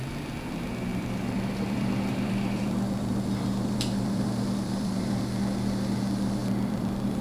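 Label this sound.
electric motor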